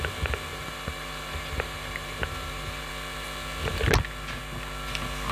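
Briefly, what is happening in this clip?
Steady electrical hum under room tone, broken by a few sharp knocks and clatters.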